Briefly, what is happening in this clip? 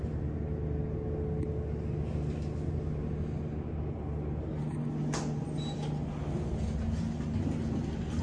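Passenger elevator in use.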